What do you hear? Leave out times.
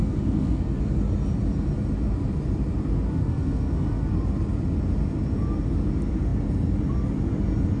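Airbus A320 on final approach heard from inside the cabin: a steady low rumble of jet engines and airflow.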